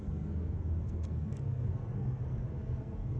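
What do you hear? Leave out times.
Yamaha motor scooter running while being ridden along a street, its engine sound mixed with heavy low wind rumble on the microphone.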